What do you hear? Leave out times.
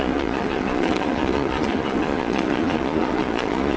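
A sheet of paper being creased and handled on a table, with short crackles and clicks scattered throughout, over a loud, steady background hum and rushing noise.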